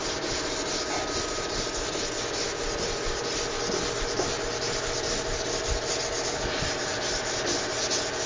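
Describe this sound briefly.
Primer on a car body panel being hand-sanded with 220-grit sandpaper.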